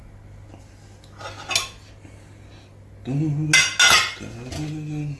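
A metal spoon and a metal mixing bowl of seasoned vegetables clinking and knocking: a small clink about one and a half seconds in, then a couple of sharp clinks with two short stretches of a low steady tone around them in the second half.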